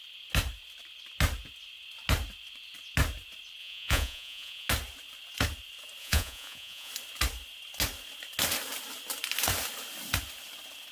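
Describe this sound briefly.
Steady high-pitched chirring of insects.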